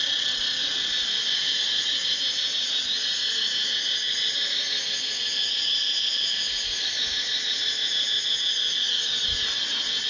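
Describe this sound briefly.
Steady high-pitched insect chorus, a continuous shrill chirring with a fast fine pulse to it, unbroken throughout.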